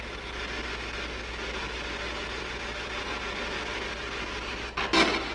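Steady hissing static from a ghost-hunting spirit box, a radio rapidly sweeping through stations, with one short louder burst of sound near the end.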